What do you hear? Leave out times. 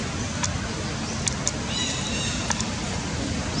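Outdoor ambience: a steady low rumble.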